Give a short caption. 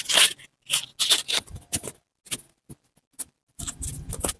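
Paper and card being handled by hands: a run of short rustles and crackles.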